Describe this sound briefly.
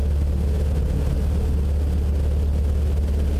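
Light high-wing airplane's piston engine and propeller droning steadily during climb-out after takeoff. It is heard from outside the fuselage beneath the wing, with rushing airflow over the microphone.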